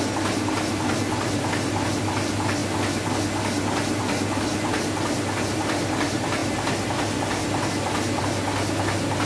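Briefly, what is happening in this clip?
Ryobi four-colour offset printing press running steadily, a constant machine hum with a fast, even clatter.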